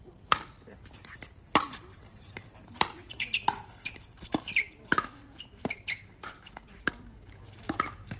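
Pickleball rally: paddles striking a hard plastic ball, a run of sharp pops about once a second as the ball goes back and forth.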